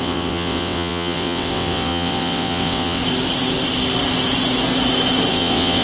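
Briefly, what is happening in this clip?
Steady hum and hiss of a powered-up Mazak CNC turning center standing idle, holding several fixed tones.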